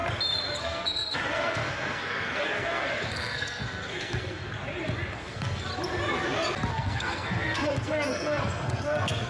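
Live sound of an indoor basketball game: the ball dribbling on a hardwood court, with players and spectators talking and calling out in the echoing gym. A short high squeak comes about half a second in.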